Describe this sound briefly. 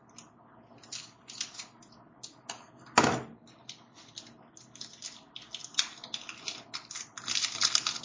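Masala being added to a mixing bowl of half-boiled Maggi noodles and chopped vegetables.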